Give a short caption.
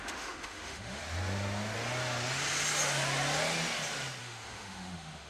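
A car engine revving as the car moves off.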